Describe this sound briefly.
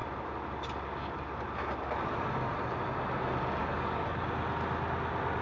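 Semi truck's diesel engine and road noise heard from inside the cab while driving slowly.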